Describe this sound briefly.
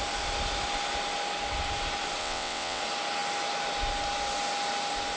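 Parked jet aircraft's auxiliary power unit running steadily: a constant whine over an even rush, with irregular low rumbles underneath.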